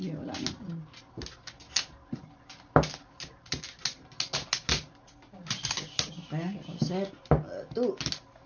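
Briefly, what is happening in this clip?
Mahjong tiles clacking against one another and the table as players draw, discard and arrange them.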